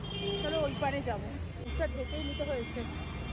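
Street traffic: steady low engine rumble from passing vehicles, heaviest about one and a half seconds in, under a woman talking.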